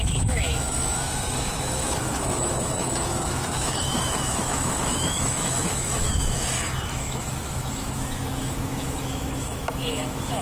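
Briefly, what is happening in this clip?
Electric motor and propeller of a foam RC P-51 Mustang warbird taking off and climbing away.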